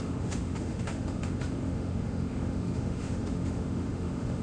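Light, irregular ticks and rattles from a plastic spice shaker of paprika being shaken over fish fillets, in small bursts, over a faint steady hum.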